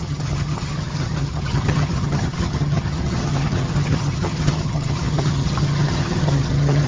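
A hand cart's wheels rolling and rattling over rough pavement, with a motor scooter's engine approaching.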